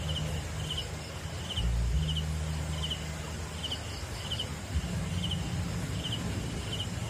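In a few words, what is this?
cricket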